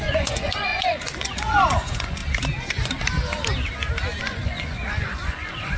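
Distant shouts and calls from players and spectators across an open field, over a low rumble on the microphone. A few sharp clicks come between about half a second and one and a half seconds in.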